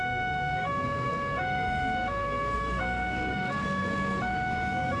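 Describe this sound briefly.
Railway level-crossing warning alarm sounding its new alarm tone: two pitches alternating back and forth in a steady, regular pattern, with traffic rumble underneath.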